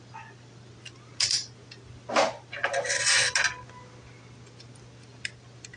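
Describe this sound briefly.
Small plastic toy-train parts and tiny screws being handled and set down on a tabletop: scattered light clicks and clatter.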